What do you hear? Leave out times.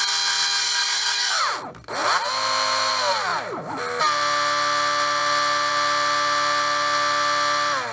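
Surpass Rocket V6 17.5T brushless RC motor run up on a Hobbywing Tunalyzer tester with its timing advanced to about 50 degrees.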